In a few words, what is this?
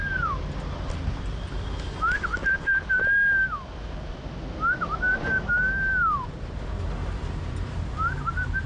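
whistle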